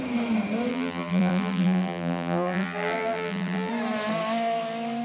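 Rally car engines at high revs, the pitch rising and falling as the drivers lift, shift and accelerate. A second car takes over about two and a half seconds in with a higher, climbing engine note.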